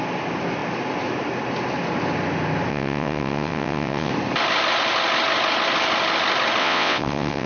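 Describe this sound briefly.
Box truck's engine idling steadily.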